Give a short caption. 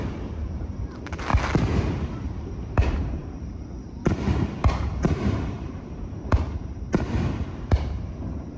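Aerial firework shells bursting in a finale barrage.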